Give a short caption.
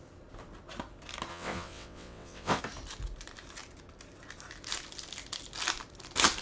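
Foil-wrapped trading-card pack being crinkled and torn open by hand.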